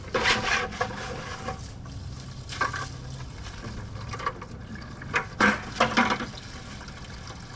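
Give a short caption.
Water splashing and pouring from a plastic bucket at a yard hydrant, with sharp knocks of the bucket and the hydrant handle.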